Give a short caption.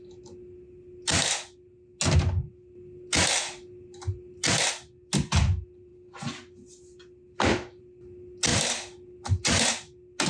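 Cordless Milwaukee brad nailer firing brads into the glued joints of a wooden drawer box.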